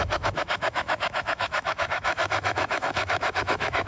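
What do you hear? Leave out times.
Handheld spirit box radio scanner sweeping rapidly through stations.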